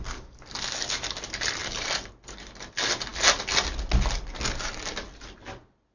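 Foil wrapper of a Bowman Draft baseball card pack being torn open and crinkled, crackling in two spells with a short lull between them, then stopping abruptly near the end.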